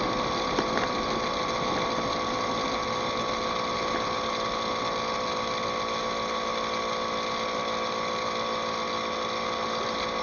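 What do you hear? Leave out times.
Steady drone and hum inside a moving vehicle, picked up by a windshield dashcam.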